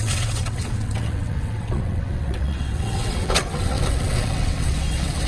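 Diesel engine of a construction machine idling steadily at a low, even pitch, with a single sharp knock a little over halfway through.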